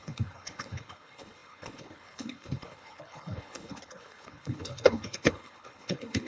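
Typing on a computer keyboard: faint, irregular key clicks in short runs with brief pauses.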